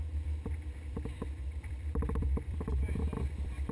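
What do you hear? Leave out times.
Small boat under way: a steady low rumble with irregular knocks and slaps, the hull meeting the waves.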